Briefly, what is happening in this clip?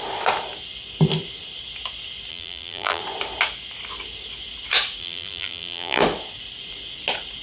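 Irregular sharp clicks and knocks of the plastic case and battery of a Garmin Alpha 100 handheld GPS being handled and fitted back together.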